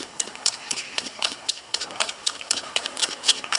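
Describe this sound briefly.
Wooden pestle pounding a wet mash of herbs and chilli in a stone mortar.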